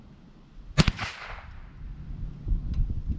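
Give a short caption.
Five shots from a Mossberg 702 Plinkster semi-automatic .22 LR rifle, each a sharp crack with a short echo tail.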